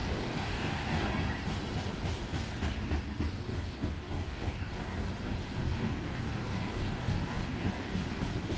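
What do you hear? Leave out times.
Coal train's steel hopper cars rolling past, their wheels clicking over the rail joints above a continuous rumble.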